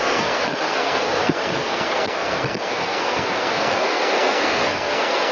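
Steady rushing of river water over rocks, with gusts of wind buffeting the microphone.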